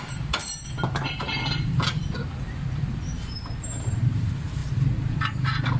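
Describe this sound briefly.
Hand wrenches clinking and clanking on steel front-suspension parts as nuts and bolts are loosened, over a steady low shop and traffic rumble.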